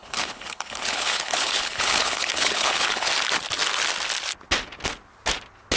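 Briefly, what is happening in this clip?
Brown masking paper and blue masking tape being handled, crumpled and peeled away from a car's window openings: continuous paper crinkling and rustling.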